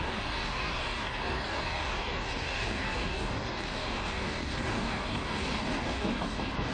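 Herzog ballast hopper cars rolling past on the rails, a steady rumble and rattle of steel wheels and car bodies going by.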